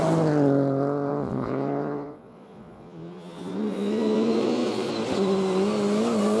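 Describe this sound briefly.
Rally cars on a snowy stage driven flat out, engines revving hard and rising and falling in pitch through gear changes, with a hiss of snow thrown up by the tyres. There are three loud passes.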